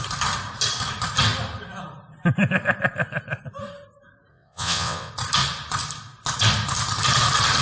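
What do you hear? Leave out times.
Paintball markers firing in quick bursts of sharp pops that echo around a large hall.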